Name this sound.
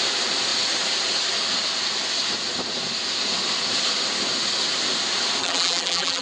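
ocean surf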